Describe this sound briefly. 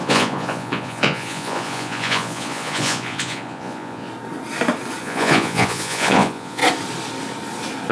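A cardboard shoebox being opened and handled, with its contents rustled: scattered short scrapes and rustles of cardboard and paper.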